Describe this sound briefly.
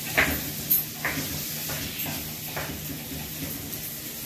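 Wooden spoon stirring chickpeas frying in an aluminium pot, with irregular knocks and scrapes against the pot over a steady sizzle. The first knock is the loudest.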